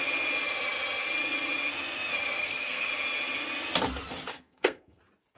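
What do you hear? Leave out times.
Power drill running a 40 mm hole saw through PVC pipe.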